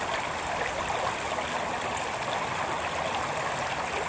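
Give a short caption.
Shallow stream running over a stony bed: a steady sound of moving water.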